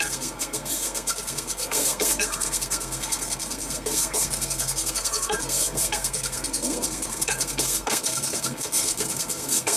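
Wooden spatula stirring and scraping split yellow mustard seeds as they roast in a nonstick kadai: a steady patter of light scratches and clicks, with a couple of sharper knocks of the spatula on the pan in the second half.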